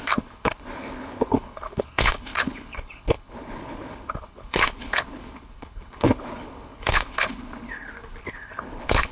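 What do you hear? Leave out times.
Umarex Ruger 10/22 .177 air rifle, powered by 12-gram CO2 canisters, firing pellets in semi-auto.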